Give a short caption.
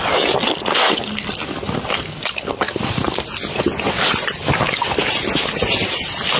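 Close-up eating of whole shrimp: irregular crunchy bites and wet chewing of the shell-on shrimp, with crackling clicks.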